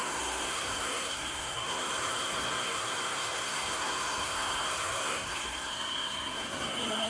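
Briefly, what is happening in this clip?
Makita right-angle rotary polisher running steadily as its buffing pad is worked over an aluminium wheel.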